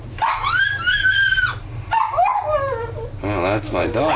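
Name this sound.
dog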